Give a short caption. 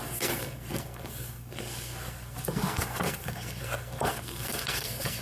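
Paper and school supplies being handled on a desk: soft rustling of paper with scattered short clicks and knocks.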